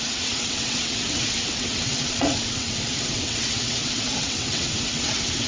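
Riced cauliflower with diced carrot and capsicum sizzling in a frying pan while a wooden spatula stirs and scrapes through it, with a steady frying hiss. There is a single sharp knock about two seconds in.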